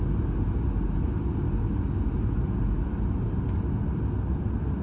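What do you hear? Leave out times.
Steady cabin noise of a Boeing 737-800 on approach, heard from a window seat beside the wing: the rush of air past the fuselage and the hum of its CFM56-7B turbofan engines, with a faint steady whine.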